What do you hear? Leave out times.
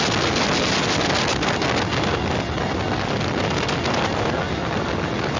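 Loud, steady engine and rotor noise heard inside a crowded helicopter cabin in flight.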